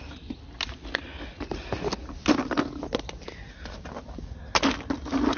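Footsteps and rustling through dry leaves, grass and twigs, with scattered light clicks from handling plastic Easter eggs.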